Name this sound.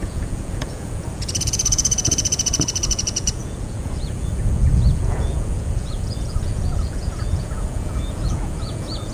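woodpecker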